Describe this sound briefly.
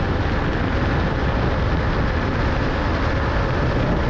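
Wolf King GT Pro dual-motor electric scooter riding along: a steady rush of wind and road noise, with a faint motor whine gliding slowly up and down in pitch.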